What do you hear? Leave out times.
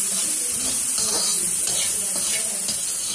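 Chopped vegetables sizzling in a wok while a metal spatula stirs them, with a steady sizzle and irregular clicks and scrapes of the spatula against the pan.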